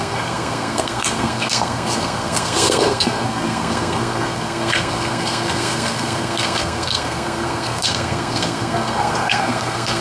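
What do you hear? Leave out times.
Close-miked chewing and biting of crispy fried food, with short sharp crunches and clicks scattered irregularly over a low steady hum.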